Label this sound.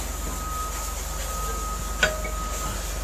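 metal clink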